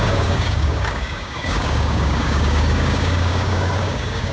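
Diesel engine of a vintage concrete mixer truck running with a steady low hum, dipping briefly about one and a half seconds in.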